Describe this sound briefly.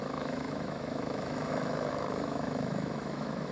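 Airbus Helicopters EC145 twin-turbine police helicopter running close by, its main rotor beating in fast, even pulses over the turbine noise as it hovers just above the ground and settles onto its skids.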